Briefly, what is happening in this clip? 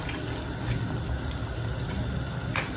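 Tomato and onion broth simmering in a wok on a gas hob: a steady bubbling hiss.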